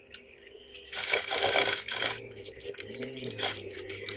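Leather panel rustling and scraping as it is handled and turned at the sewing machine, with a burst of rubbing about a second in and a few light clicks.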